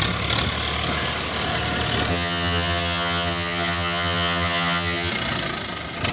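Swaraj 744 FE tractor's three-cylinder diesel engine running steadily as it drives slowly through soft mud close by. Its low hum drops away after about five seconds, and there is a brief louder burst of noise near the end.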